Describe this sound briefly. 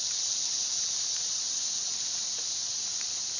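Rain Jet 415C brass pop-up spray sprinkler hissing steadily as its wobbling stem throws water out, with a few faint ticks.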